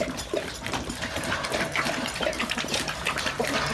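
Dogs lapping bone broth from a bowl: quick, rhythmic wet laps.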